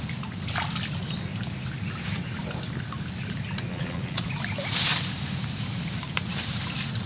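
Water sloshing and trickling as a person wades waist-deep and handles a crab trap, with small splashes here and there, over a steady high-pitched chirring of insects.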